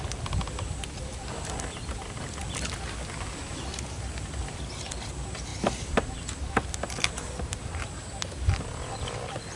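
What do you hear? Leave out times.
Scattered small clicks and rustles of hands handling leafy greens and food in a bowl, over a low rumble and a faint steady high tone.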